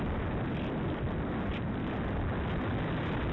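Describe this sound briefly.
Steady rushing of air over the microphone of a camera riding on an RC glider in flight.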